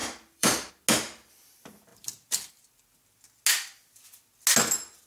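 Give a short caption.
Hammer blows on brass plumbing pieces, struck to get parts out of them.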